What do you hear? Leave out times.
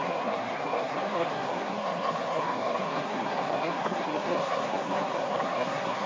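O scale model train running past: a model diesel locomotive hauling a van and loaded hopper wagons.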